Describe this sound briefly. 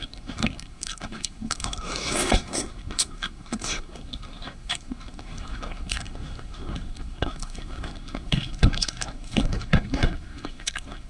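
A person eating noodle soup: chewing, with scattered sharp clicks of a metal fork and spoon against a ceramic bowl.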